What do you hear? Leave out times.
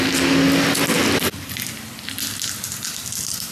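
Crunchy slime packed with cereal-like add-ins being stretched and squished by hand, giving soft squishing and many small crackles.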